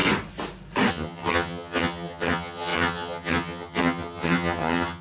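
A piece of card-scraper blade scraping short strokes along a panel edge, about two a second, shaving the overhanging edge banding flush.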